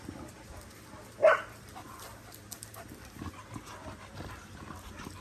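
A dog gives one short bark about a second in, over a low background.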